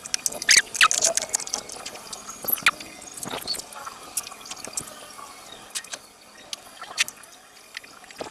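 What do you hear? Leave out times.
Scattered light clicks and taps of hands handling wires and a small buck converter board on an LED TV's metal chassis.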